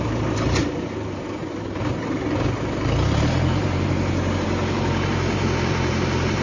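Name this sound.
tractor engine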